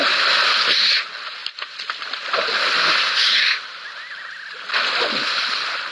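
Two hippos sparring in a waterhole: heavy splashing and sloshing of water in three surges, each a second or more long, about every two and a half seconds.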